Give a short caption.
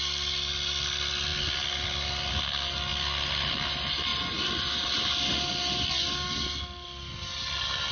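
SAB Goblin Black Thunder 700 electric RC helicopter in flight, its rotor and motor tones holding steady with sweeping rises and falls as it moves about.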